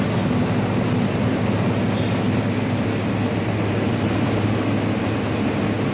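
Rice mill machinery running: a loud, steady drone with a constant low hum, as the milled rice is shaken across the sorting tray.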